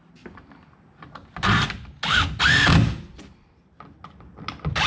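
Cordless Craftsman impact driver driving screws in three short bursts, each with a motor whine that rises and falls, the screws run in only snug. A few faint taps come before the first burst.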